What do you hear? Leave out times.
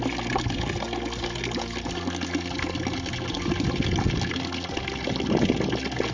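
Water running steadily from a spring-fed village fountain (çeşme).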